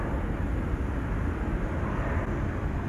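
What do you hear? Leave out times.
Jet engines of a Boeing 787-8 Dreamliner climbing away after takeoff: a steady rumble with engine tones that slowly fade.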